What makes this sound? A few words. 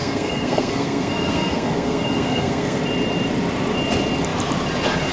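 reversing alarm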